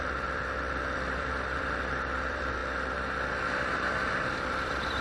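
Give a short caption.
Paramotor engine and propeller running steadily in flight, a constant drone with only slight swells in level.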